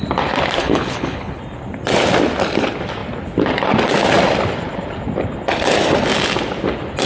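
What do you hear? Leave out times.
Distant fireworks going off again and again: an irregular run of bangs and booms, each trailing off in an echo.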